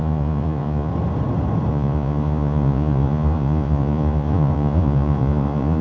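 Steady road noise inside the cabin of a moving car.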